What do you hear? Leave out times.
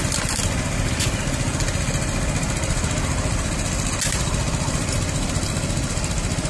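Steady low rumble in the background.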